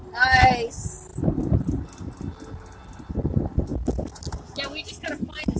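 People's voices inside a moving car: a loud drawn-out vocal sound about half a second in and a few unclear words near the end, over low rumble from the car.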